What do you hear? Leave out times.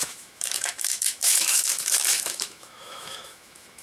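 A trading-card booster pack's foil wrapper crinkling and tearing open.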